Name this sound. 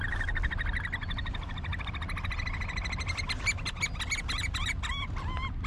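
bird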